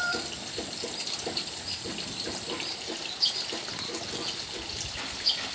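Water trickling steadily into a small fish pond, with faint high ticks now and then.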